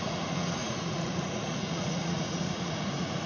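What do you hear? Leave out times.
Turbofan engines of an Airbus A320-family airliner running at taxi power: a steady jet whine over a rumble.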